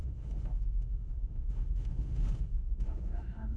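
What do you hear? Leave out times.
Car interior noise while driving over a rough, potholed dirt road: a steady low rumble of engine and tyres, with scattered knocks and rattles from the bumps.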